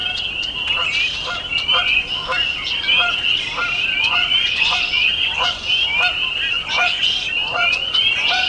Crosby Township, OH, USA - Miami Whitewater Forest at dusk
Blackbirds, geese, frogs at the edge of a wetland at dusk.
18 February 2016, 18:20